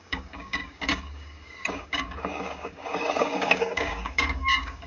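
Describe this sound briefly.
A metal-framed double-sided clock being handled and set.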